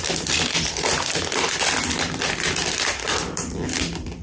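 Gift wrapping paper crinkling and rustling as a small present is unwrapped by hand, dense at first and dying away in the last second.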